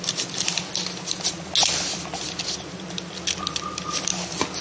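Utility knife blade cutting and scoring thin foam board, with faint scattered crackles and clicks as the foam is cut and pieces are popped free; a couple of sharper clicks stand out about two seconds in and near the end.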